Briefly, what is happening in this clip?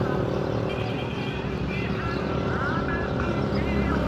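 Road traffic: motor vehicle engines running and passing.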